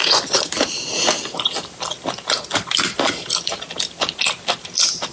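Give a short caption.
Raw shrimp in a spicy chili marinade being peeled by hand and eaten, heard close on a clip-on microphone. Shells crack and crackle in quick, irregular clicks, with wet chewing and biting.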